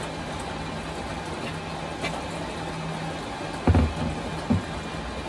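Glass PC side panel knocking against the tabletop as it is handled and lifted: a loud low thump about three and a half seconds in and a smaller one just after, with a light tap earlier. Under it is a steady background hiss and hum.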